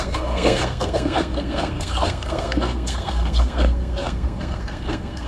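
Frozen milk ice being bitten and chewed, with many short, sharp crunches and crackles, densest just after the bite at the start.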